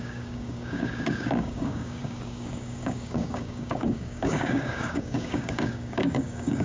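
Plastic interior trim on a hatchback's rear hatch being pushed and snapped into place by hand: a series of short plastic clicks and knocks, sparse at first and busier from about halfway through.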